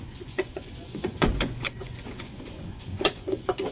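Clicks and light metal knocks of an improvised wire hook being fitted to a car battery's hold-down clamp, a cluster about one and a half seconds in and a sharp click a little past three seconds.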